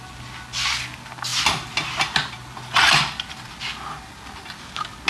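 Handling noises from a loudspeaker tilt adaptor being fitted and worked at the top of a tripod speaker stand: a few short scrapes and clicks, the loudest about two and a half seconds in.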